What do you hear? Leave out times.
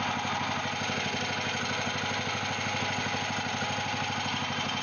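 Petrol engine of a homemade mini tractor idling steadily, driving its belt-driven hydraulic pump.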